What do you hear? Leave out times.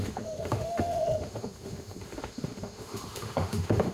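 Irregular knocks and scuffs from birds moving about inside closed styrofoam shipping boxes.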